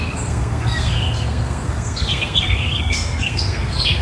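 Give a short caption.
A chorus of yard songbirds chirping and singing in quick, overlapping phrases, over a steady low rumble of distant road traffic.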